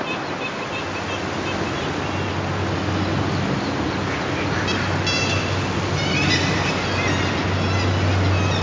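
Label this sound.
ocean waves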